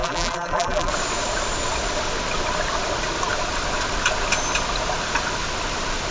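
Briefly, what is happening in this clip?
Underwater ambient noise picked up through a camera's waterproof housing: a steady crackly hiss.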